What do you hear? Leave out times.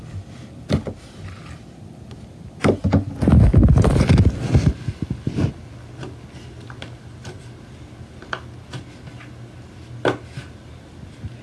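Hands kneading and stretching pink fluffy slime made from shaving foam and school glue, giving scattered small clicks and pops as air pockets break.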